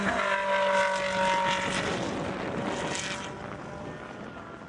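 Ferrari 458 Challenge race car's 4.5-litre V8 driving past on the track. Its note is loudest about a second in, then falls in pitch and fades as the car goes away.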